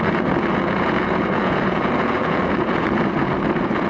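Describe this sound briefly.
A vehicle running steadily along a gravel track, its engine and the wind on the microphone blending into one even rush.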